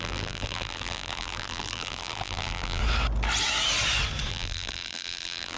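Brushless-powered RC rally car driving hard on pavement: the electric motor and gears whine over tyre noise, the whine rising in pitch in the second half as it speeds up. The sound breaks off briefly a little past two and a half seconds in.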